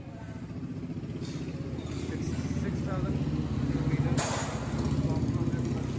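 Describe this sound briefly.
Royal Enfield motorcycle's single-cylinder engine running with a steady low pulse.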